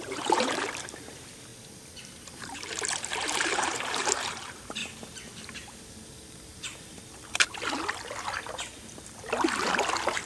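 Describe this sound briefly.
Kayak paddle strokes in calm water.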